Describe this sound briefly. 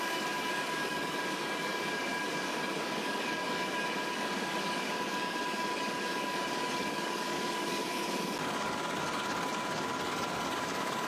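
Military helicopter in flight, heard from inside the cabin: a loud, steady rush of engine and rotor noise with a high whine in several steady tones.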